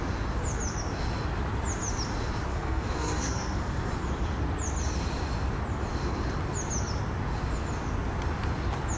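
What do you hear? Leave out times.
Steady low rumble of distant road traffic.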